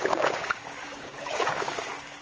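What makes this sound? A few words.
water waves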